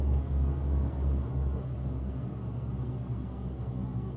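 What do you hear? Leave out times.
The four Allison T56 turboprop engines and propellers of a C-130H Hercules running while it taxis, heard from inside the cockpit as a steady low drone.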